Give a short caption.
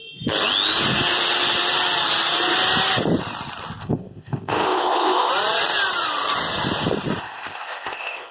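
Corded electric drills boring holes through a wooden plank with a twist bit.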